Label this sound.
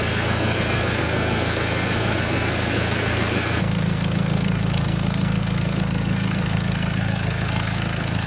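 truck engine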